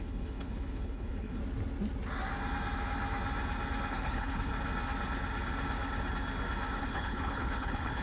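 Electric trailer tongue jack motor starting up about two seconds in and running with a steady whine, over a low steady rumble. The jack is being run down to take the trailer's tongue weight off the hitch ball before the coupler is released.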